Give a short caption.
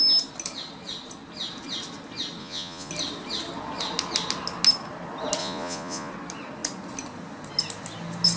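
A bird chirping and whistling.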